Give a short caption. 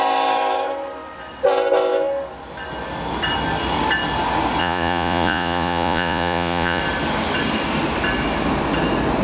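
A freight locomotive's air horn blows the grade-crossing signal: two long blasts, a short one and a final long one. Under it the crossing's warning bells keep ringing.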